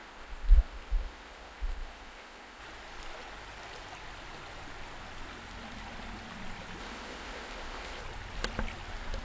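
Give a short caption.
Creek water flowing past an underwater camera.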